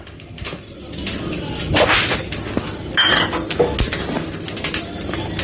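Wire whisk scraping and clicking against a stainless steel mixing bowl as cake batter is stirred, with a sharper ringing clink about three seconds in.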